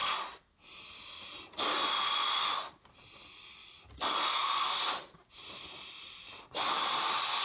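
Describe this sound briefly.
A person blowing up a balloon by mouth.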